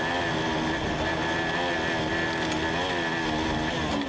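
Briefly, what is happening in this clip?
Kart-cross car's Honda 500 cc motorcycle engine, heard from on board while racing on dirt, its revs rising and falling again and again.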